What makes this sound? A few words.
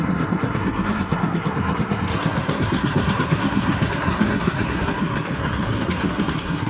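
boat engine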